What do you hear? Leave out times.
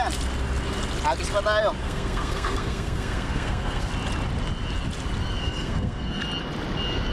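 Wind buffeting the microphone over river water, with splashing as a cast net is hauled dripping out of the water, gathered and thrown back in.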